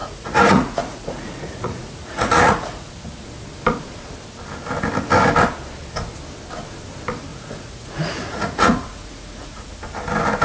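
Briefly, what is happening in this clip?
Steel woodworking chisel driven with a mallet and pared through the waste wood between dovetails.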